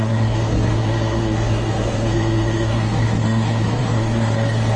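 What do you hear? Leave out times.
Aeroprakt A-22LS Foxbat light aircraft's piston engine and propeller heard from inside the cabin in steady flight: a constant, even drone with a strong low hum and no change in power.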